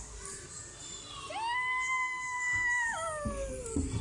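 A child's long, high-pitched yell while going down a slide. It starts about one and a half seconds in, holds one pitch for well over a second, then drops and slides lower in pitch as it ends near the finish. Low thumps and knocks sound underneath.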